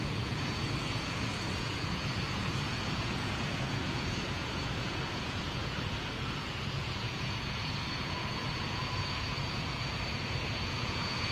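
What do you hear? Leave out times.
Distant jet aircraft.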